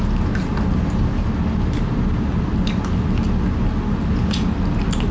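A person eating noodles from a takeout container: chewing, with a few short sharp clicks of a fork against the container, over a steady low hum.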